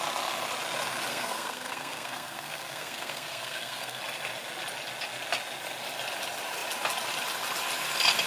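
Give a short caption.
Model railway train running along the track: a steady whirring rattle of the locomotive's motor and wheels on the rails, with a few sharp clicks.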